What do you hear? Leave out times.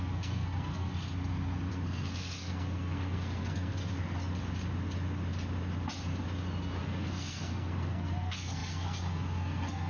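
Construction-site noise: a steady low engine hum from heavy machinery, with short knocks and hisses now and then.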